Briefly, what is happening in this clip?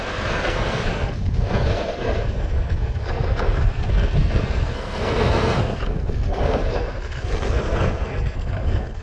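A Hovland Buckshot snowskate sliding over packed snow.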